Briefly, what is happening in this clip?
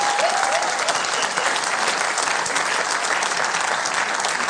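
Studio audience applauding steadily.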